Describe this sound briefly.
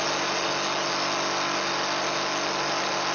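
Air compressor pump converted to a vacuum pump, running steadily while it pulls a vacuum on an air compressor tank toward 25 inches of mercury.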